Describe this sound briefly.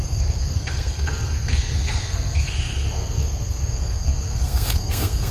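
Steady chorus of insects droning in the undergrowth as two even, high-pitched tones, over a constant low rumble.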